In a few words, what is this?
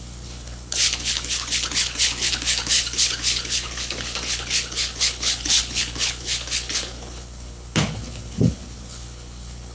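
spray bottle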